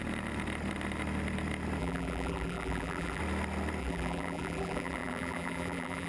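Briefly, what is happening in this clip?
Cessna 172's piston engine and propeller running at low power.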